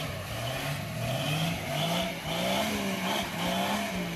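Jeep Wrangler YJ engine revving in repeated rising pulls, its pitch climbing and holding, as the Jeep churns through a deep mud rut.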